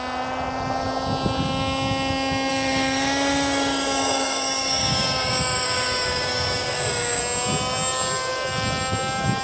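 Radio-controlled model airplane flying overhead, its motor and propeller giving a steady whine whose pitch rises and falls a little with the throttle.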